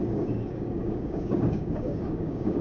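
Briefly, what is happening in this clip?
JR West 323 series electric train running, its wheels rumbling on the rails with occasional rail-joint clatter.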